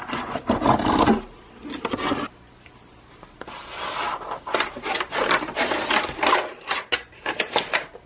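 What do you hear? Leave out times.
Hands handling a cardboard kit box and its contents: cardboard sliding and scraping, paper and plastic parts bags rustling, in irregular clusters with short pauses.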